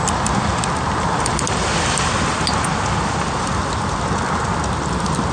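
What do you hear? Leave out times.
Wood campfire crackling.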